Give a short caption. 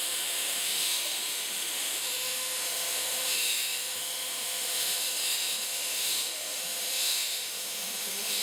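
Electric drive of a radio-controlled John Deere forage harvester model whining at a steady, slightly wavering pitch over a steady hiss while it runs and blows chopped grass into a trailer.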